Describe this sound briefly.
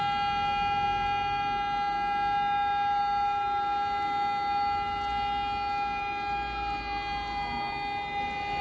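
Civil-defence air-raid sirens across the city sounding a long, steady wail at several pitches at once, the yearly 18 September memorial alarm.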